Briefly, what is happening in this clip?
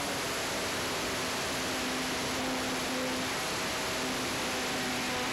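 Electric motor and propeller of a radio-controlled Wildcat model plane whining over heavy wind rush on the wing-mounted camera's microphone.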